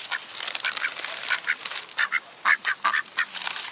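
A flock of ducks and American coots crowding in to be hand-fed: a busy run of short raspy calls mixed with quick clicking pecks.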